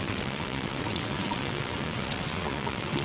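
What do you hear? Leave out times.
Steady hiss of water, with a few light clicks and drips scattered through it.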